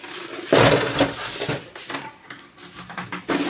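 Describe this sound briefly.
Handling noise from packaging being moved on a table: rustling and light knocks that come in three bursts.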